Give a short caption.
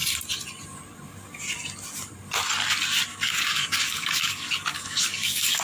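Broad fresh leaves rustling and crinkling in the hand as they are laid over herbs in a pot of water, in irregular bursts with a couple of sharper clicks and two quieter pauses.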